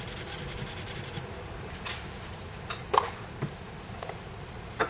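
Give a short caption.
Bakelite earpiece cap being screwed onto a telephone handset by gloved hands: faint handling noise.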